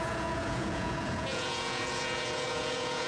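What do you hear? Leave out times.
A BNSF stack train passing close by. Its four diesel locomotives rumble louder as they come up and go by while the horn sounds in tones that slowly fall. After the locomotives, the double-stacked container cars roll past with a clickety-clack of wheels on the rail joints.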